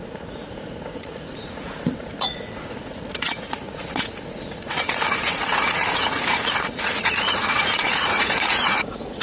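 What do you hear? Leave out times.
Small hard objects being handled: scattered clicks and clinks, one louder knock.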